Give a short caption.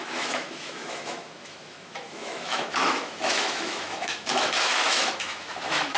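Cardboard shipping box being opened by hand: flaps pulled back and crinkled packing paper rustled inside, with three sharp knocks of cardboard handling.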